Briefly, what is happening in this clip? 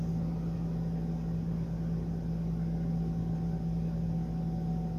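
Steady low hum with a faint higher tone above it and a light hiss, unchanging throughout, with no distinct events.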